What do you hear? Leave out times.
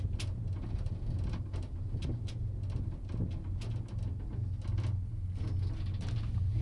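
Steady low hum of a gondola cabin riding its haul cable.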